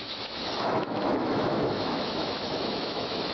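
Torrential rain driven by strong squall-line winds, a loud, steady rush that starts abruptly and holds throughout.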